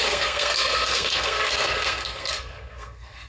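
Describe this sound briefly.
A set of rune pieces being shuffled to draw the next rune.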